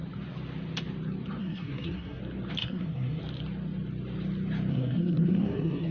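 A steady low motor-like hum with several even tones, swelling louder over the last couple of seconds. Just at the start comes a sharp click as the skewered strawberry knocks the glass bowl of ube dip, then a few softer clicks.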